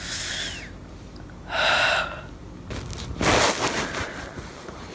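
A person gasping and breathing hard in three short bursts, about a second and a half apart, the last the loudest.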